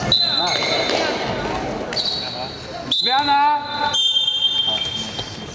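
Basketball game in a large echoing sports hall: players shouting and a ball bouncing on the court, with several high, steady tones, the longest lasting about two seconds near the end.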